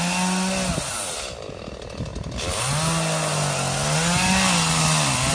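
Petrol chainsaw running as it cuts into fallen tree branches, its engine revving up and down. It drops to a lower, quieter note about half a second in and picks back up about two and a half seconds in.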